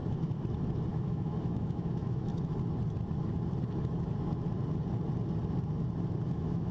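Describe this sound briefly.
Steady cabin noise inside a Boeing 777-300ER climbing: a low, even rumble from its GE90-115B turbofans at climb thrust, mixed with the rush of air past the fuselage.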